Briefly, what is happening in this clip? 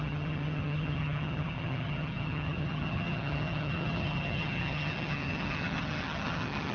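Eva Air Cargo Boeing 747-400 freighter's four jet engines at takeoff power as it climbs out and passes overhead.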